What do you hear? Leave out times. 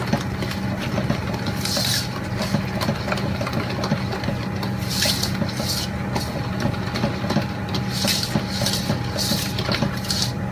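A wire whisk stirring and scraping a thick chocolate mixture around a stainless steel bowl, with irregular scraping ticks against the metal, over a steady low mechanical hum.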